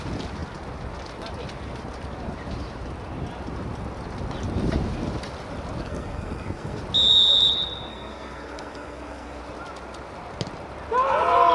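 A referee's whistle blown once, a short single-pitched blast about seven and a half seconds in, signalling that the penalty kick may be taken. Near the end comes a short knock as the ball is struck, then voices shouting, over a low outdoor rumble.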